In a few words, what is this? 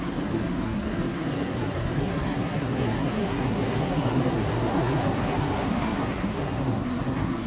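rushing noise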